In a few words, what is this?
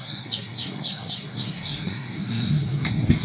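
wind and rain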